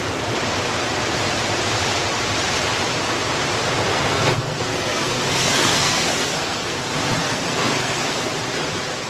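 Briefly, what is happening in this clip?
Surf breaking on a sandy beach, a continuous rush of waves with some wind, swelling and easing in level.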